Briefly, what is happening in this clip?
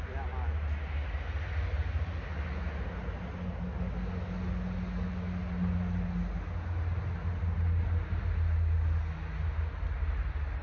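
Low rumble of passing road traffic.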